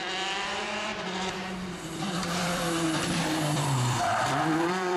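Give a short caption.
Rally cars at full attack on a tarmac stage, one after another, including a Porsche 911 and a Peugeot 208. Their engines rev up and drop back through gear changes and hard braking, with tyres squealing through the corners.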